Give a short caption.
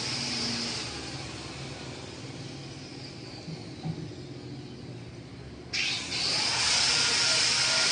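Steady hissing background noise with a faint low hum.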